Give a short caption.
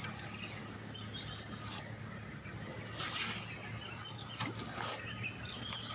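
Evening insect chorus: a steady, high-pitched drone.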